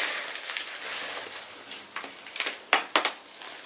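Rustling and crinkling of a fabric Ju-Ju-Be Hobo Be diaper bag and brown kraft packing paper being handled in a cardboard box: a dense rustle for about the first second and a half, then a few short, sharp crinkles and taps.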